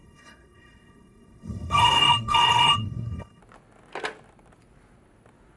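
Corded desk telephone ringing: two short rings in quick succession about one and a half seconds in, followed by a short knock a little over a second later.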